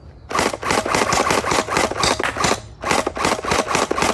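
SplatRBall SRB400 electric gel blaster with a drum magazine firing full-auto in two bursts of rapid pops, each a couple of seconds long, with a short break between them.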